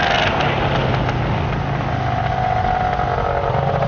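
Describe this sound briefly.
Superbike engine running under way, heard from the bike with heavy wind rush on the microphone.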